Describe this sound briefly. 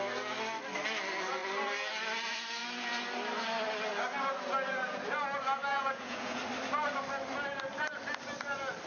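Several dirt-track autocross race cars running together, their engines revving up and down as they brake and accelerate around the track.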